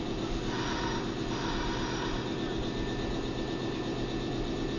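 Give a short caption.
Nankai 6000 series electric train standing with its doors open.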